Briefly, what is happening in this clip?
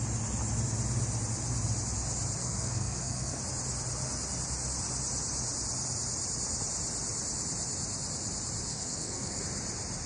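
A dense chorus of insects: a steady, high-pitched buzzing that swells a little mid-way.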